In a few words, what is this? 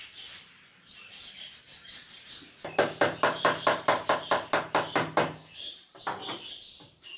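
hammer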